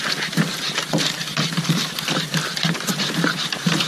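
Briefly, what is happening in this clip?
Pugs breathing and panting as they walk, over a steady run of footsteps and claw clicks on a wooden boardwalk.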